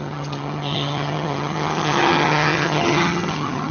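A motor vehicle passing close by: its engine note grows louder to a peak a little past the middle, then drops in pitch as it goes past.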